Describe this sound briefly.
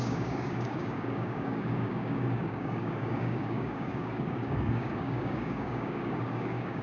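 Steady low background rumble.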